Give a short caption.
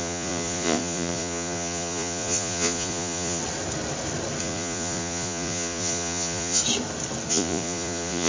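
Beaten egg sizzling steadily in an oiled rectangular tamagoyaki pan over a gas flame, with several sharp taps of a utensil against the pan.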